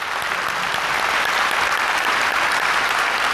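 Large audience applauding: a dense spread of hand claps with some single sharp claps standing out, rising over the first second and then holding steady.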